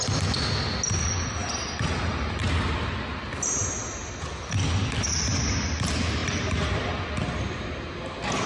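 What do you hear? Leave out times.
Several basketballs bouncing irregularly on a hardwood gym floor as players dribble.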